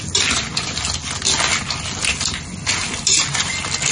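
A spatula scraping and knocking against a metal wok as whole crabs in sauce are tossed and stirred, with their shells clattering. The strokes come at irregular moments, about half a dozen, over a low steady hum.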